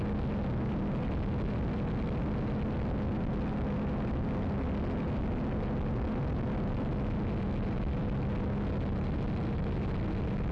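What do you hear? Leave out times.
Syma X5C quadcopter's four small electric motors and propellers buzzing steadily in flight, heard loud and close through the drone's own onboard camera microphone. The pitch and level hold steady throughout.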